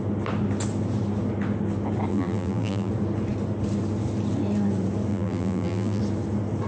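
A steady low machine hum, with a few sharp taps of a knife on a plastic cutting board as mushrooms are sliced.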